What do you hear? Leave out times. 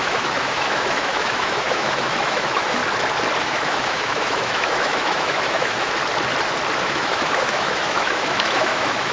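Fast-flowing creek water rushing steadily around a submerged camera.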